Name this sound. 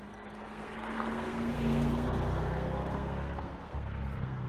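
car engine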